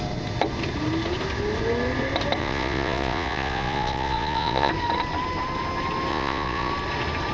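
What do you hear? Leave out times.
2018 Nissan Leaf heard from under the bonnet pulling away.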